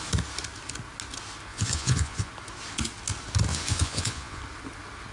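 Computer keyboard being typed on: a run of irregular key clicks that stops about four seconds in.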